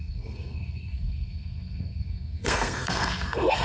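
A single shot from a Henry Golden Boy .22 LR lever-action rifle about two and a half seconds in: one sharp crack, followed by a second, quieter crack a fraction of a second later. Before it, faint steady insect chirring.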